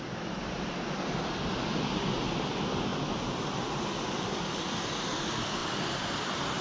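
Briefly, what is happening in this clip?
Steady rush of a small waterfall and rocky creek, mixed with wind on the microphone.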